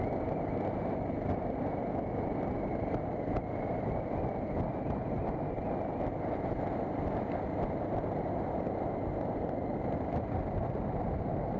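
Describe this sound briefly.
Suzuki DR 600's air-cooled single-cylinder four-stroke engine running at a steady road speed, mixed with wind noise on the microphone. The level holds even throughout, with no gear changes or sudden events standing out.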